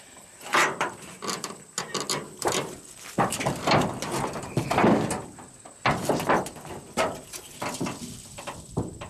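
Corrugated tin sheets being lifted, flipped and dropped: an irregular run of metallic clanks, knocks and scrapes.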